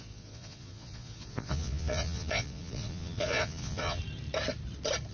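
Spatula stirring and scraping chopped onion and green chilli frying in oil in a black frying pan, with a light sizzle. About two seconds in, irregular scrapes and knocks of the spatula against the pan begin.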